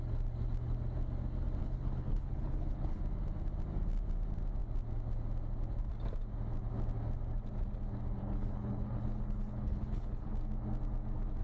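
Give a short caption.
Steady low drone of a vehicle's engine and exhaust while cruising, with tyre and road noise and small rattles throughout.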